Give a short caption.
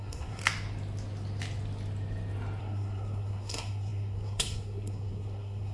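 Dogs moving about and mouthing raw chicken wings on a concrete floor.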